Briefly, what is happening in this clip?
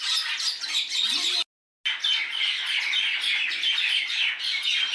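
A dense, continuous chorus of small birds chirping and squawking.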